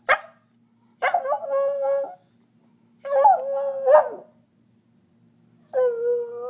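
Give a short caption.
A 10-year-old miniature schnauzer howling.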